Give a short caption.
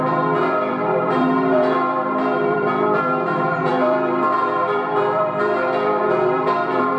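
A peal of church bells, cast in 1897 by the Rüetschi foundry and tuned c', es', f' and as', ringing together from the church tower. The strokes overlap steadily, one after another, with no pause.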